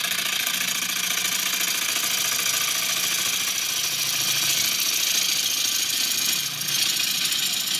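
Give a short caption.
Gouge cutting across the face of a wood blank spinning at about 900 rpm on a Record Power Coronet Herald lathe: a steady rough hiss of the cut over the lathe's low hum.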